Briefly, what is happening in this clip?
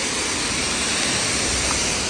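Steady rushing roar of a large waterfall in heavy flow.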